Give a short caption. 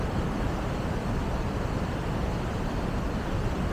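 River water rushing over rocks in shallow rapids.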